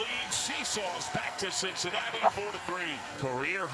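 A TV broadcast announcer calling a home run over the steady noise of a ballpark crowd, quieter than the voice-over around it.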